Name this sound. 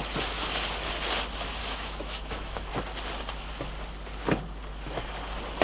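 plastic bag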